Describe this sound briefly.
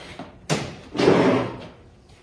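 Metal parts being handled on a workbench: irregular knocks, clunks and clinks as parts, including an aluminium bell housing, are picked up, turned over and set down.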